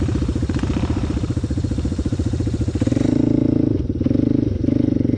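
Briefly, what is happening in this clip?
Yamaha ATV's single-cylinder engine running under way, its pitch rising and falling as the throttle is opened and eased, with a few knocks and rattles from the machine over the rough trail.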